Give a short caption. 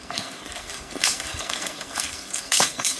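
Dry brush and dead twigs rustling and crackling in irregular bursts as branches are pulled out of a tangle of deadwood and gathered.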